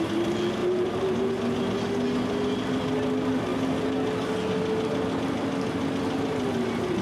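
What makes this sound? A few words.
reversing alarm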